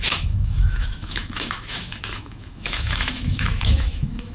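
Paper pattern sheet crinkling and rustling in the hands as it is folded into pleats, with irregular sharp crackles.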